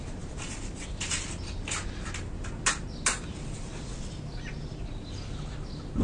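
Matches struck on a matchbox to light a small gas stove burner: a few scratchy strikes, the two loudest about two and a half seconds in, then a soft low thump near the end.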